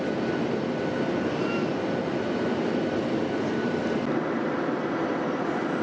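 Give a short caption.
Steady roar inside the cabin of a Boeing 737-800 in flight: its CFM56 jet engines and the airflow over the fuselage.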